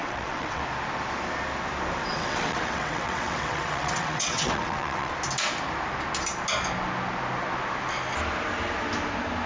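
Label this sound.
metal rod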